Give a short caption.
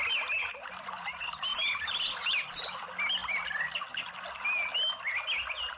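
Dense birdsong, quick chirps and warbled phrases, over a steady rush of running water: a therapy and lure track for caged orange-headed thrushes.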